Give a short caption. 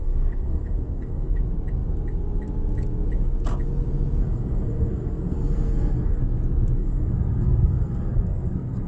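Car interior noise while driving slowly: steady engine and tyre rumble.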